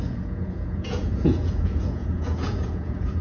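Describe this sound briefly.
A steady low rumble, with a couple of light knocks as a steel positioning jig is set against a Triumph TR6's steel chassis frame.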